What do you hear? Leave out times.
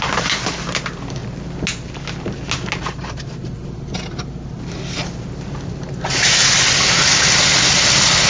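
Light kitchen clatter and clicks.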